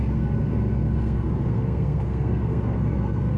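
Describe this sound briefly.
Steady cabin rumble and hum of a Boeing 737 MAX 8 taxiing at low power, its CFM LEAP-1B engines heard from inside the cabin.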